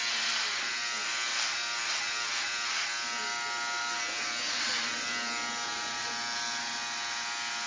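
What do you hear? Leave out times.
Philips OneBlade electric shaver running in a steady buzz as its oscillating blade is drawn over stubble on the jaw and neck.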